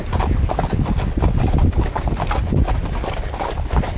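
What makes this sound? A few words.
horse hooves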